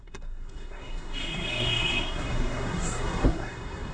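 Busy road traffic heard from a car at the kerb, with a steady low engine hum. A high-pitched tone sounds for about a second, and a sharp thump comes near the end.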